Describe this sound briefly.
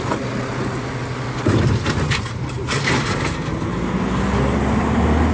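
Recycling truck working the curb.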